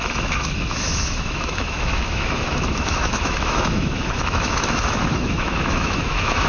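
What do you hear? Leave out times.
Wind buffeting an action camera's microphone as a mountain bike gathers speed on a dirt trail, with the bike's rattle and clicking underneath.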